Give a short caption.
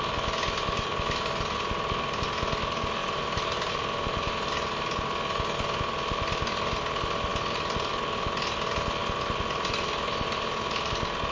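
Home-movie film projector running: a steady, fast mechanical clatter with a constant whirring hum.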